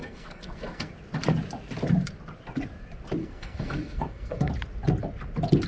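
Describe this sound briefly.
Irregular small knocks and water slaps around a small fishing boat on a lake, over a steady low rumble.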